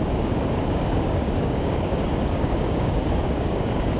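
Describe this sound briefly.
Steady, loud wind rush from air streaming over a camera mounted under the wing of a Schweizer 2-33 glider in engineless gliding flight.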